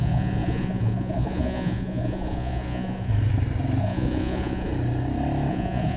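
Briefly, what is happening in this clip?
Yamaha Raptor 700 ATV's single-cylinder four-stroke engine running at low speed while being ridden. It revs up and eases off again and again as the throttle is worked.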